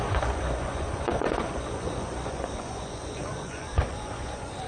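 Aerial firework shells bursting: a quick cluster of four sharp bangs about one and a half seconds in, and one more bang near the end, with faint crackling at the start.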